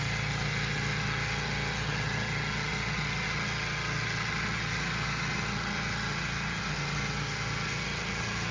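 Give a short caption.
Valpadana walk-behind tiller with an 8 hp, 359 cc Lombardini engine running steadily while its tines work the garden soil.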